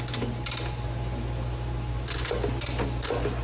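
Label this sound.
circuit breaker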